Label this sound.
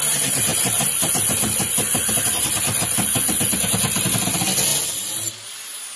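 grinder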